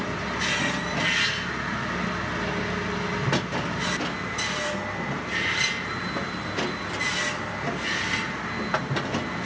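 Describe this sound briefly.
POSCH SmartCut automatic firewood saw at work.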